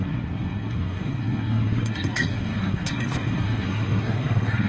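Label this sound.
motorcycle engine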